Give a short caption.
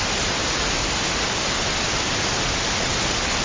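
Steady white noise for sleep: an even, unchanging hiss with no rises, falls or breaks.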